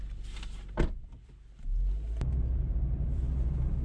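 A car's rear door slams shut about a second in. After a brief lull, the car's low engine and road rumble picks up and runs steadily as it pulls away, with a small click along the way.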